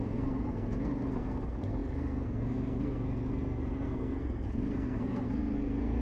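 Yamaha Ténéré 700's parallel-twin engine running at steady low revs under way. A brand-new engine still being run in. The pitch wavers slightly and rises a little near the end.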